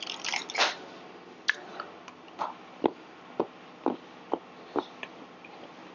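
A person chewing a crunchy chocolate bar with cashews in it, with short crunches about twice a second. A brief crinkle of the bar's foil wrapper comes in the first second.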